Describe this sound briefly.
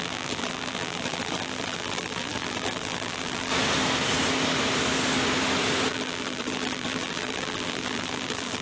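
Rows of Savio automatic cone-winding machines (autoconers) running in a textile mill: a steady loud rushing noise with a constant low hum, and a few short high ticks now and then.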